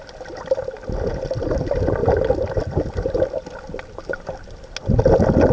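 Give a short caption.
Muffled water noise, probably as heard by an underwater camera on the reef.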